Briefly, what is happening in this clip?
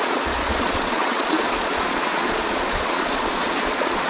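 Small rocky creek rushing over stones in shallow riffles: a steady, unbroken rush of water.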